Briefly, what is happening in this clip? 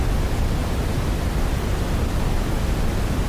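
Steady brown noise, a calibrated test signal whose level falls 6 dB per octave, so it is a deep, even rumbling hiss, heaviest in the bass and with little treble.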